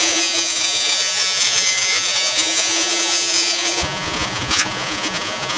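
Sliding compound miter saw running and cutting through a plywood board, a steady motor whine over the rasp of the blade. It stops abruptly about four seconds in. After that comes a quieter steady hum and a sharp double crack.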